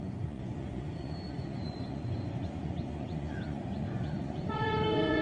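Wind rumbling on the microphone with a few faint, short bird chirps. About four and a half seconds in, a louder held chord of several steady tones begins and holds without changing pitch.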